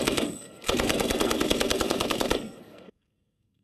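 Machine gun firing suppressive fire in long automatic bursts, the shots coming rapidly and evenly. A burst ends about half a second in, and a second burst of nearly two seconds follows. The sound cuts off sharply about three seconds in.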